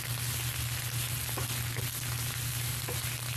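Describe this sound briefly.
Wild spinach and sliced garlic sizzling in olive oil in a nonstick frying pan as a spatula turns it, with many small crackles and pops over a steady low hum.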